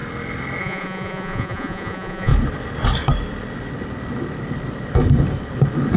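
Muffled, low running noise of a motorcycle ridden over a rough dirt track, broken by several sharp knocks and thumps as the bike jolts over bumps: a few about two and a half seconds in and a quick cluster near the end.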